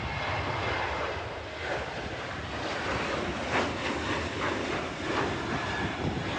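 Jet airliner's engines at takeoff thrust as it lifts off and climbs out, a loud, steady roar.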